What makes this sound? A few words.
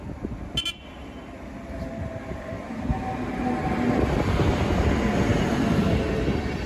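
train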